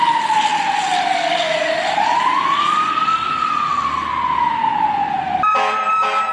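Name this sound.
siren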